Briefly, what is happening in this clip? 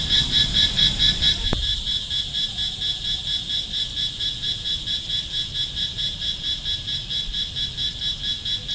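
A steady chorus of calling animals.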